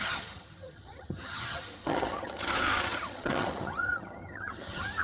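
Consumer fireworks going off: several swelling hisses and crackles, with two sharp bangs about one and a half and three seconds in.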